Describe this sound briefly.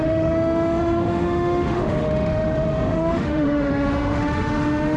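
Suzuki GSX-S 750's inline-four engine pulling hard, with wind rushing over the onboard microphone. The engine note climbs steadily as the bike accelerates.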